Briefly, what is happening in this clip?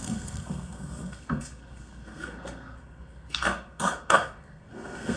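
Hand-cranked metal meat grinder mincing.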